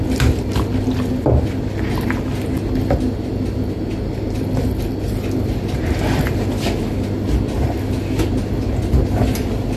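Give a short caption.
Kitchen handling sounds as raw chicken is skinned: scattered clinks and knocks of a knife and dishes with soft wet squishing, over a steady low hum.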